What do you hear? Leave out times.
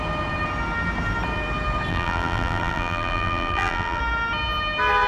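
Two-tone emergency siren of German fire-service vehicles (Martinshorn) sounding.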